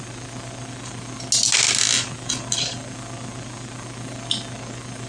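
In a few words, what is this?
screwdriver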